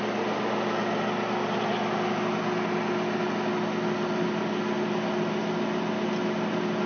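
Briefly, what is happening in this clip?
Steady electrical hum over a background hiss.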